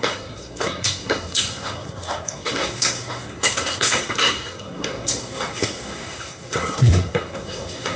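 Eating at a table: chewing and lip-smacking mouth sounds, with light clicks of chopsticks and fingers on dishes. One louder low thump comes about seven seconds in.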